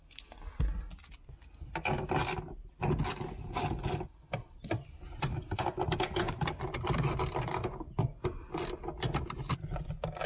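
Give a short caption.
Irregular clicks, knocks and scrapes of plastic and metal as wiring-harness connectors are pulled from a 2009 Toyota Corolla's manual shifter assembly and the assembly is worked loose.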